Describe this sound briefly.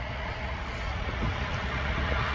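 Low, steady rumble of a Cummins four-cylinder turbo diesel idling, heard from inside the Jeep's cab.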